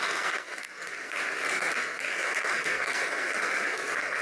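Audience applauding, with a brief dip just under a second in before the clapping carries on steadily.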